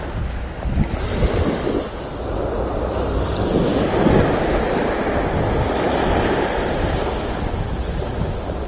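Surf washing in on a sandy beach, swelling and easing, with wind buffeting the microphone.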